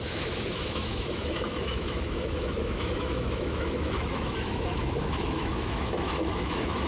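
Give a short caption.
New York City subway trains running through an open-air station: a steady rumble with wheels clacking over the rail joints.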